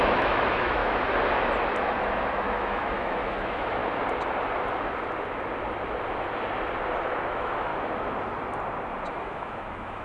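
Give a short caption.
Boeing 787-9 jet engines (GE GEnx) on the landing roll just after touchdown.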